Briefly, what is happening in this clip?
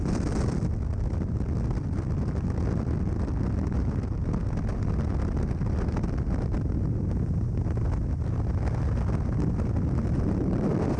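Loud, steady rush of freefall wind buffeting a helmet-mounted camera's microphone.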